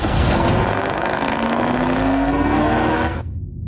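Car engine accelerating hard under full throttle, its note rising steadily in pitch, then cut off suddenly about three seconds in.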